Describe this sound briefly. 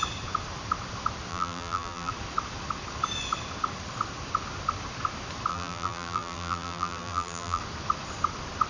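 Woodland wildlife.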